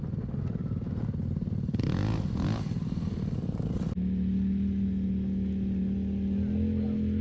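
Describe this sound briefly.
Motor vehicle engines revving and running across several short clips joined by abrupt cuts. The pitch rises and falls.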